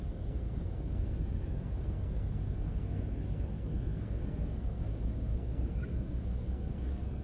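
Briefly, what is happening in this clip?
Wind buffeting the microphone.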